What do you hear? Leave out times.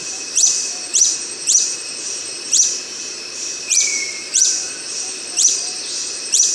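Hummingbird calling.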